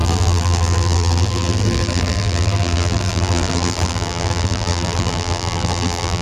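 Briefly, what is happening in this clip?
Diesel-hauled freight train approaching and passing.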